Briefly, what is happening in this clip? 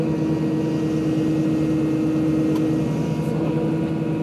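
Caterpillar 323 hydraulic excavator's diesel engine, heard from inside the cab. It runs at low revs.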